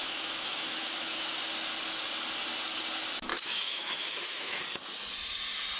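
CNC plasma cutter torch cutting a small metal plate, a steady loud hiss of cutting air and arc. There is a sharp crack about three and a half seconds in and a brief dip in the hiss about five seconds in.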